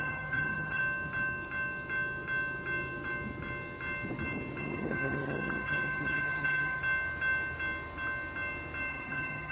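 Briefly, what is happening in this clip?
Air horn of an approaching GE ES44DC freight locomotive sounding several long blasts.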